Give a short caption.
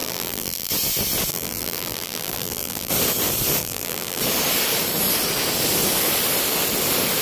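Plasma torch on a CNC gantry cutting machine cutting through steel plate: a loud, steady hiss of the plasma arc and gas jet.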